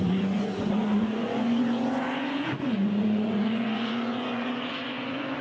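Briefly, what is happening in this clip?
Turbocharged 2.8 VR6 engine of a VW Golf IV hill-climb race car running hard under load.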